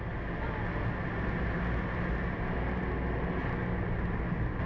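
Suzuki car's engine and tyre noise heard inside the cabin while driving on track, a steady drone with a strong low hum.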